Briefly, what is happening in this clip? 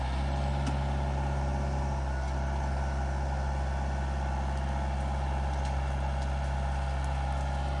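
Kubota L4200 tractor's four-cylinder diesel engine running steadily as the front loader is worked.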